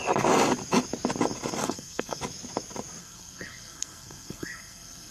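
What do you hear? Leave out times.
A small clear crystal elephant figurine is handled on a hard tabletop.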